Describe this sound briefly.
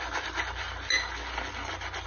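Shaving brush swirling thick lather around a bowl, a steady wet brushing rub.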